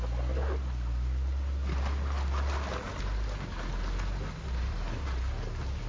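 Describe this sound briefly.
Jeep Wrangler's 4.0-litre straight-six engine running at low revs as it crawls over rocks, with crunches and knocks from the tyres on stone.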